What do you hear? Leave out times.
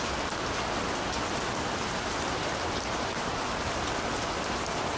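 Steady pouring rain.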